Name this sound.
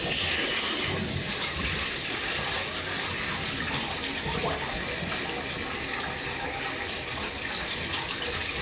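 running water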